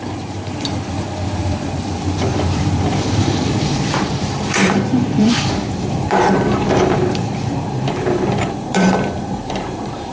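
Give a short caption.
Metal ladle clinking and scraping against the sides of a metal kadai while stirring a curry, in scattered strokes and short runs of quick clinks with a brief metallic ring.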